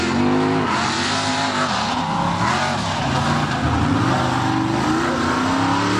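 Off-road race truck engines revving hard, the pitch climbing and dropping again and again as the trucks throttle over the jumps and turns of the dirt course.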